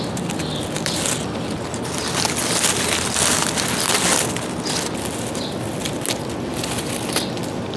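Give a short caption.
Hands rustling through strawberry plants and plastic bird netting over crackling dry leaf mulch while strawberries are picked, with a few sharp clicks along the way.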